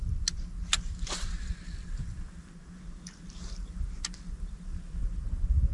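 Uneven low rumble of wind on the microphone, with a handful of sharp clicks spread through and a brief swish about a second in.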